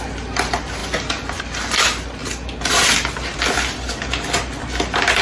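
Plastic packaging being torn open and crumpled by hand: soft crinkling with a few louder rips and rustles.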